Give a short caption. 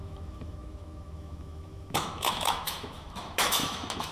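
Airsoft guns firing sharp, rapid shots.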